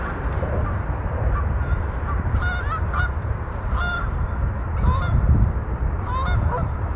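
A flock of geese honking, with many short calls overlapping one another over a steady low rumble.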